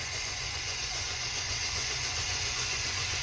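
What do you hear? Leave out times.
LNER Peppercorn A1 Pacific steam locomotive 60163 'Tornado' approaching from a distance, its steady running noise growing gradually louder, heard from track level with a steady low rumble underneath.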